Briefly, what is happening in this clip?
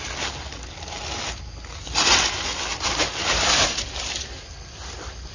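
Bursts of dry crinkling rustle.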